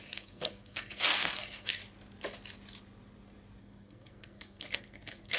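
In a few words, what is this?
tissue paper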